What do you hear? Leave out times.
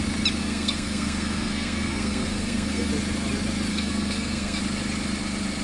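A vehicle engine idling steadily.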